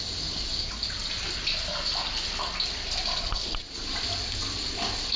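Soup boiling hard in a pan: a steady bubbling with many small pops, and two sharp clicks about three and a half seconds in.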